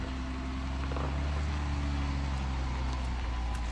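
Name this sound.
truck engine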